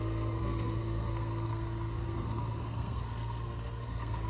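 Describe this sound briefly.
JCB 3DX backhoe loader's diesel engine running steadily, rising and falling in level as the machine works, with a high whine coming and going.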